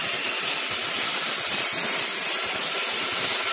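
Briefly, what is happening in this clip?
Plasma cutter cutting through steel frame metal.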